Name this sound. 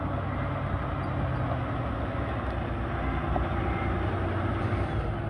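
truck engine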